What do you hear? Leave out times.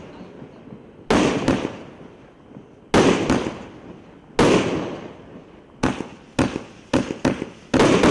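A 49-shot fireworks cake firing shot after shot: a steady run of sharp bangs, often in close pairs, each trailing off in a crackle.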